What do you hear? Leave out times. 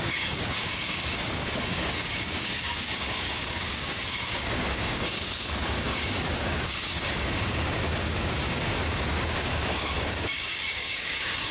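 Freight cars of a mixed freight train rolling past close by: a steady rumble of steel wheels on the rails, with a high wheel squeal and hiss over it.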